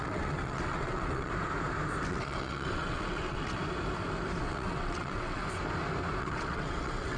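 Motorcycle riding along a road: steady engine and road noise with wind rushing over the microphone.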